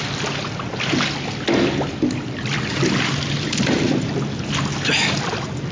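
Water splashing and sloshing in a hot tub as a man climbs out over its edge, in uneven surges.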